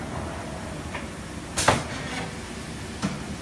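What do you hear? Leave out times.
Four knocks and clunks of metal tooling being handled at a press.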